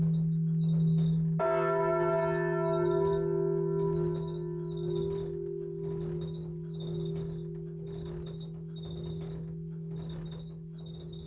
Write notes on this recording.
Haspres - Département du Nord, église St Hugues et St Achere, volée cloche grave.